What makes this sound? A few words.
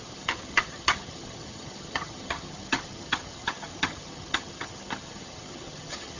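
bamboo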